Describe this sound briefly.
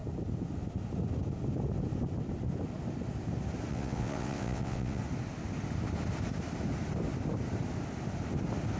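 Breaking surf washing and hissing in the shallows, with wind buffeting the microphone.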